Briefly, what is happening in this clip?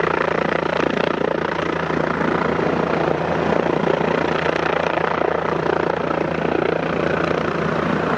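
AgustaWestland AW169 helicopter hovering with a training weight slung on a long line: the rotors and turbine engines run steadily at an even level.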